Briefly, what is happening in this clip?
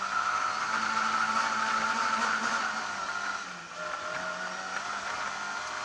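Lada 2101 rally car's four-cylinder engine heard from inside the cabin, revving up and down as it is driven hard.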